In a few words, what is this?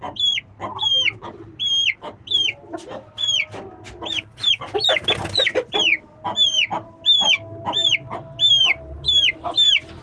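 chick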